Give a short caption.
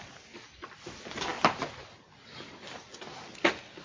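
Rustling and scuffing close to the microphone, with a few sharp clicks.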